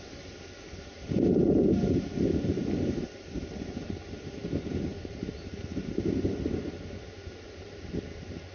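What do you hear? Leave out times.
Diesel locomotive 65-1300-6 approaching at low speed.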